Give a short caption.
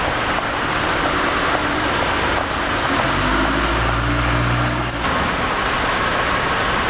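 Busy bus-station traffic: diesel engines of red double-decker buses and black cabs running and passing close, under a steady wash of street noise.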